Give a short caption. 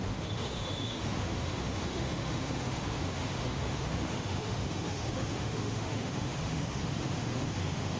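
Loud, steady rushing noise of fast-flowing floodwater and heavy rain across a flooded street.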